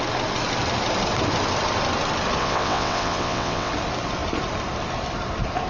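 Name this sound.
car engine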